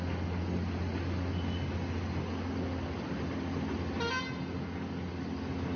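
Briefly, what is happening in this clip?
An excavator's diesel engine running with a steady low hum over the rush of churning floodwater.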